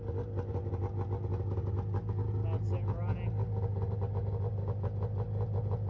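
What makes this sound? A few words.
snowmobile engine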